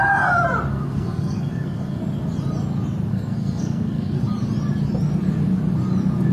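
A loud pitched animal call lasting about a second at the start, most like a fowl's call, with faint small-bird chirps throughout. A low engine hum slowly grows louder toward the end, as a vehicle approaches.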